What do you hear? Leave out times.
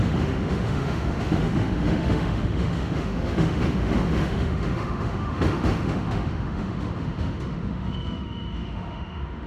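New York City subway train running past on a steel bridge close by: a steady loud rumble and clatter of wheels on the rails.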